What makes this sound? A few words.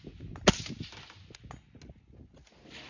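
rifle gunshot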